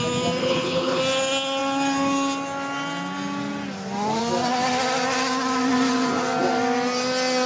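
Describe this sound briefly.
Small two-stroke gas engines of 1/5-scale radio-controlled 4x4 cars running at high revs, a steady high-pitched buzz.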